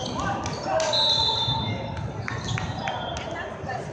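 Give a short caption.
Indoor volleyball being played: the ball is hit and bounces on the court, with several short high-pitched squeaks. Players' and spectators' voices echo through a large hall.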